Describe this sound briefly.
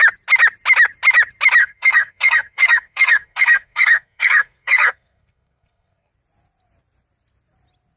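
Grey francolin calling.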